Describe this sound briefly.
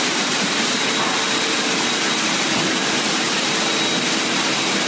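Automatic car wash in operation: a steady loud rush of falling foam and water from an overhead wax applicator and spinning brushes, over a machine hum and a thin high whine.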